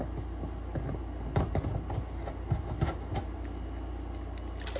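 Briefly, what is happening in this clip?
Scattered clicks and knocks of a scoop and plastic containers as pre-workout powder is measured into a shaker bottle and the lid closed.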